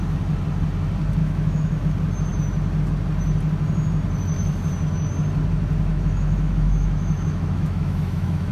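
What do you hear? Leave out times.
Engine of a loaded stone-hauling truck running steadily at low speed, heard from inside the cab as a steady low drone while the truck creeps along.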